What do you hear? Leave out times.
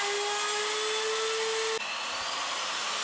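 Handheld electric wood router running and cutting along the edge of a pine board, a loud, steady whine with cutting noise. In several stretches the whine climbs slowly in pitch, with sudden jumps between them.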